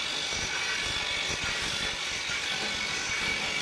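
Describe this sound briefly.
Brake shoe grinding machine running steadily, its rotary turntable carrying motorcycle brake shoes under a covered abrasive head: a continuous even grinding noise.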